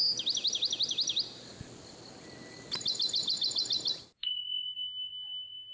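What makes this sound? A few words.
bird and bell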